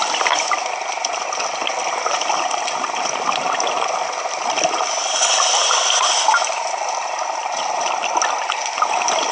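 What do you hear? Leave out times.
Underwater bubbling and gurgling from scuba divers' exhaled breath through their regulators.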